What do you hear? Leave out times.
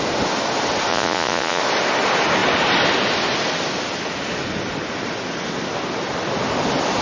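Rough sea surf breaking on a sandy beach.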